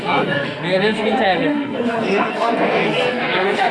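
Several people talking at once, overlapping chatter in a room.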